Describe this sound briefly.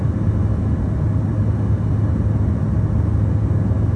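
Steady, loud cabin noise inside an Embraer E170 in flight: a low drone from its twin GE CF34 turbofan engines and the air rushing past the fuselage, with a few faint steady tones above it.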